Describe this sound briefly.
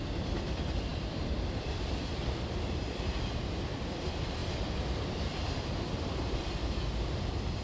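Autorack freight cars rolling past at about 47 mph: a steady rumble of steel wheels on rail.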